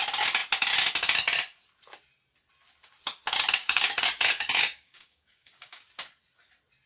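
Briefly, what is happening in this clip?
Packing tape pulled off a handheld tape dispenser in three long, crackling rips while it is wound around a plastic grow bag.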